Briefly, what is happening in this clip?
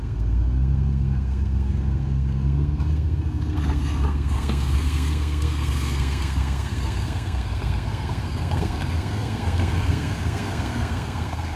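Off-road vehicle engines running as they crawl over dirt tracks and through mud, the pitch shifting with the throttle. An old compact pickup truck comes first.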